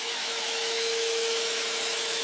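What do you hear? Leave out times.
Bissell CleanView Helix bagless upright vacuum cleaner running on carpet, a steady motor whine over the rush of air.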